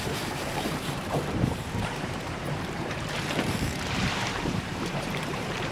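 Boat engine running low and steady, with wind buffeting the microphone and lake waves washing against the hull. A hooked lake trout splashes at the surface near the end.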